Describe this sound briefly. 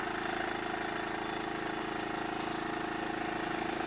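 Live steam model locomotive running on compressed air at speed.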